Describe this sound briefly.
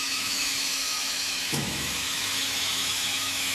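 Book-edge foil stamping machine running with a steady rushing noise over a low hum.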